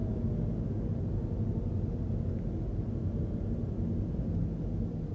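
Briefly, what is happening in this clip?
Steady low rumble of a car driving, heard from inside the cabin.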